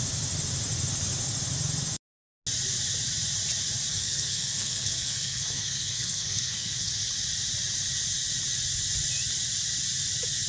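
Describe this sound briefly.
Steady high-pitched drone of an insect chorus.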